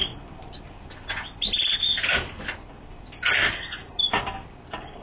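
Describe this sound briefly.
Caged canaries calling: a string of short, high chirps and brief twittering phrases with quiet gaps between them.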